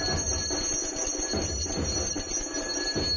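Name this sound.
bell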